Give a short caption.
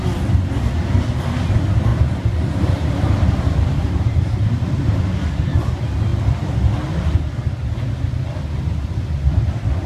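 Engines of a field of saloon stock cars running round the oval track, heard as a steady low drone mixed with wind buffeting the microphone.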